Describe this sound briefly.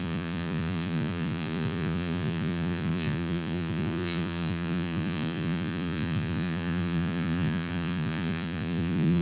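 Heavy rain falling steadily on a tent, an even hiss.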